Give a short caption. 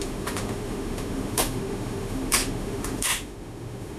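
Squash and meat in coconut milk simmering in a frying pan, with a handful of sharp crackles and pops over a steady hum.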